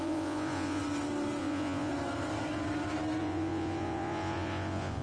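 A pack of dirt-track race car engines running at speed together through the turns: a loud, steady drone of several overlapping engine notes whose pitches drift slightly as the cars pass.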